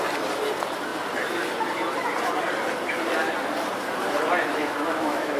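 Indistinct chatter of several people talking, a continuous mix of voices with no clear words.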